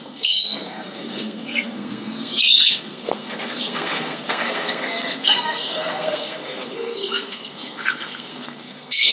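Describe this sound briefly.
Rainbow lorikeet giving short, shrill screeches, about ten of them at irregular intervals.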